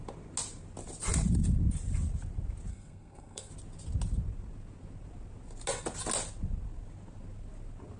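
Close handling sounds of yarn and a ruler being worked by hand: soft rustling with a few light clicks and taps, the sharpest pair about six seconds in.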